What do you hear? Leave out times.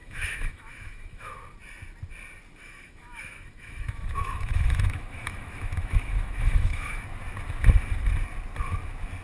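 Mountain bike ridden down a dirt singletrack, recorded on a mounted action camera: wind rumbling on the microphone in gusts that swell and fade.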